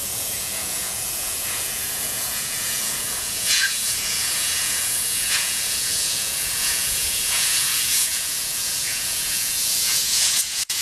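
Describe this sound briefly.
Iwata airbrush spraying paint.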